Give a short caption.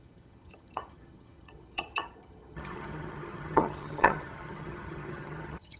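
A metal fork clinking a few times on a ceramic plate.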